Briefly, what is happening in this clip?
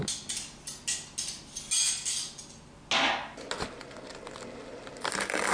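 Kitchen handling noises.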